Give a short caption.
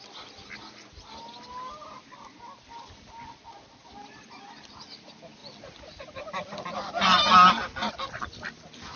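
Domestic geese and ducks calling.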